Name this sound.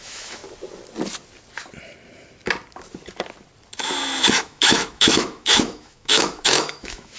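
cordless drill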